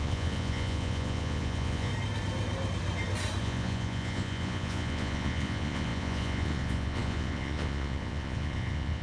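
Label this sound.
freight train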